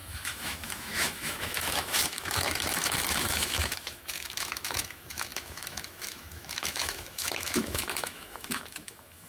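Crinkling and rustling handling noises with many small sharp crackles and clicks, loudest about two and a half to three and a half seconds in, then thinning out to scattered clicks.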